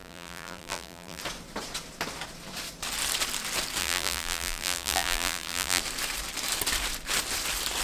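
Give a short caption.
Crinkly packaging rustling and crackling as it is handled.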